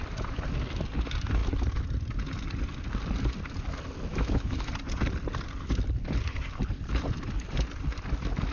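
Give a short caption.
Mountain bike descending a rocky, gravelly trail at speed: tyres rumbling over stones with frequent short clattering knocks from the bike over bumps, under heavy wind noise on the camera microphone.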